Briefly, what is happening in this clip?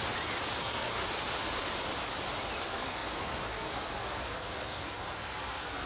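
Steady outdoor wind noise: an even hiss with a low rumble from wind on the microphone, with rustling vegetation.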